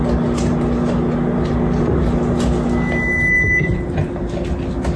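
Microwave oven running with a steady hum that stops about three and a half seconds in, with a single long beep as the cooking time ends. A spoon clicks and scrapes against a glass measuring cup as frosting is stirred.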